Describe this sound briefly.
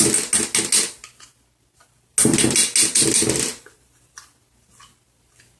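Plastic spatula scraping glue out of a plastic measuring cup into a metal bowl.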